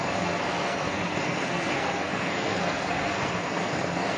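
Snack-food extrusion production line machinery running: a steady wash of loud machine noise with a low hum that throbs evenly underneath.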